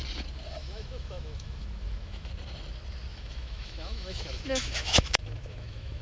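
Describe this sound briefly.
Steady low rumble of wind buffeting the microphone of a camera carried on a moving bicycle over snow.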